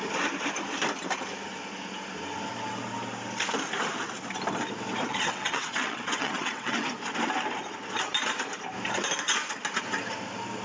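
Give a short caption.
Hydraulic rock breaker on an excavator hammering stone, a rapid continuous clatter of chisel impacts. Under it, excavator diesel engines hum, coming and going as the machines work.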